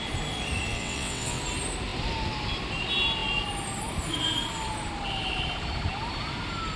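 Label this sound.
siren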